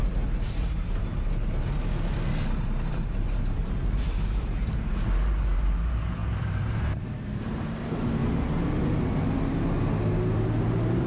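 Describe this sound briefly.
Tata tipper truck's diesel engine running steadily under load, heard inside the cab on a rough dirt track, with scattered knocks and rattles from the cab over bumps.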